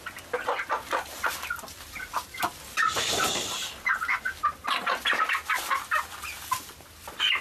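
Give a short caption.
Chickens clucking in many quick, short calls.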